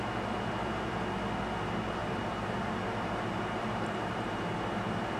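Steady background hiss of room noise with a faint high tone running through it, and no distinct sounds.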